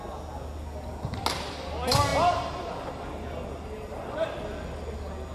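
Two sharp strikes of longswords about two-thirds of a second apart, each ringing briefly, with a voice calling out right after the second.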